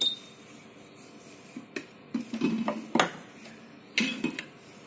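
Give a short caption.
Metal clatter of a perforated stainless steel tray and an etching head being handled on a bench: one sharp clink with a brief ring.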